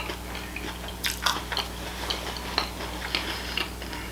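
Close-miked chewing: a person eating, with soft crunches and wet mouth clicks scattered through, over a steady low hum.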